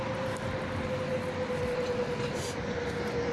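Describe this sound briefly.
Heavy vehicle traffic on a highway: a steady drone of tyres and engine, with a held engine tone that sinks slowly in pitch as a truck goes by.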